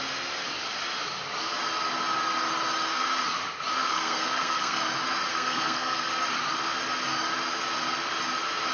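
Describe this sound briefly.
Carpet steam-cleaning (hot-water extraction) machine running steadily: a high vacuum-motor whine, with a lower hum that comes and goes.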